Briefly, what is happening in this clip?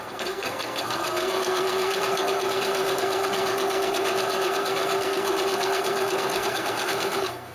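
Janome 3160 sewing machine sewing a blind hem stitch.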